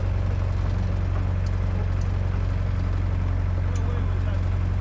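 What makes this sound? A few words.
bulldozer engine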